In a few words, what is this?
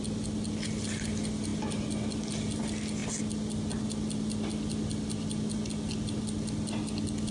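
pocket watch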